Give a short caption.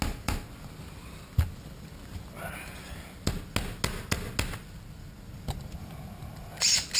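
Cordless drill running in two bursts.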